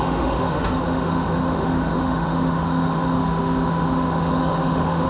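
Steady hum of running studio equipment with the soft, even hiss of a glassworking bench torch flame as white glass stringer is melted onto a bead; one faint click about a second in.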